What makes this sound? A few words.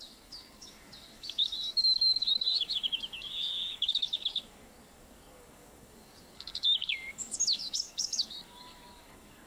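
songbird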